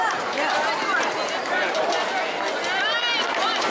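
Indistinct voices of players and spectators calling out across an outdoor soccer field, with one louder, drawn-out shout about three seconds in.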